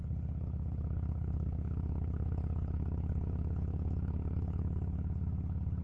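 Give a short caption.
Motorcycle engine running steadily under way.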